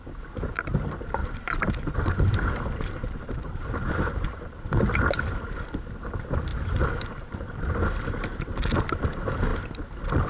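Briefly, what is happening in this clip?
Water lapping and slapping against the hull of a paddled kayak or paddleboard, with irregular sharp knocks and splashes over a steady low rumble of water and wind on the microphone.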